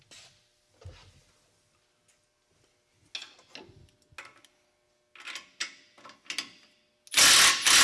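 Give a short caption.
Cordless impact wrench hammering a bolt loose on the truck's front strut assembly.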